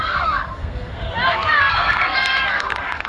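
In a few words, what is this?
crowd shouting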